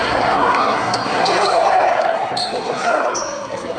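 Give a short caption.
Live basketball game sound in a large gym: the ball being dribbled on the hardwood court, short high sneaker squeaks, and indistinct shouts from players and spectators echoing in the hall.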